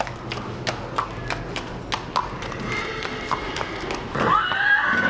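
A horse's hooves clip-clopping on a concrete barn aisle as it is led at a walk, about three steps a second. About four seconds in, a horse whinnies, one long call that rises and then falls.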